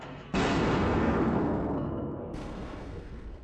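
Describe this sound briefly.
Potato gun firing: four loud blasts.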